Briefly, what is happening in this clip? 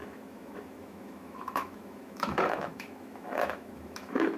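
Close-miked chewing of dry clay lumps.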